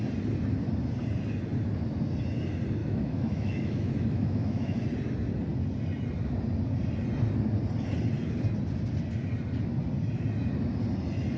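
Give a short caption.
Double-stack container train of loaded well cars rolling past, a steady heavy rumble of steel wheels on rail.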